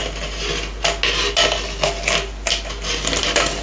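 Irregular light scratches and knocks: a straightedge board being set and held on a log while a pen scrapes a line along the rough bark. Several short, uneven scrapes a second.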